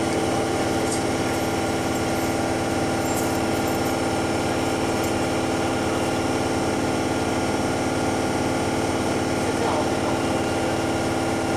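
ÖBB class 1142 electric locomotive standing at the platform, giving off a steady electrical hum made of several steady tones over a background hiss.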